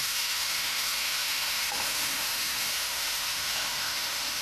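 Garlic paste and cumin seeds sizzling in hot oil in a metal kadhai, stirred and scraped with a steel spoon. A steady frying hiss.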